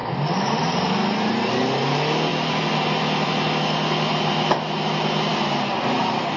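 Pulling unit's engine revving up, rising in pitch over a couple of seconds, then running steady at high revs as the rig hoists its traveling block, easing slightly near the end. A sharp metal clank right at the start and another about four and a half seconds in.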